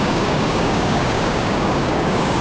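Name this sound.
ocean waves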